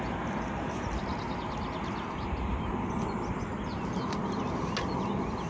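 Steady low outdoor noise with faint bird chirps, and a single sharp click about four and a half seconds in.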